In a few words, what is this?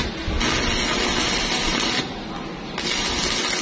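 spray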